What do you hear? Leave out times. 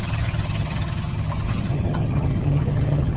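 Kia Sportage's engine heard from inside the cabin, labouring off-road with the throttle swelling and easing in uneven surges.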